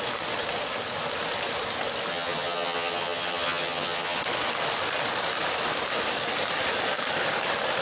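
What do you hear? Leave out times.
HO scale model train rolling slowly along the track: a steady whirring hum from the Rivarossi 0-4-0's motor and gears, with scattered light clicks of the wheels over the rails. It grows slightly louder as the cars pass.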